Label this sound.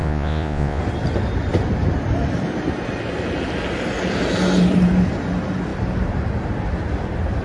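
traffic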